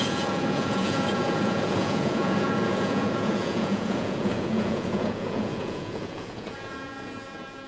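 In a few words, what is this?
train horn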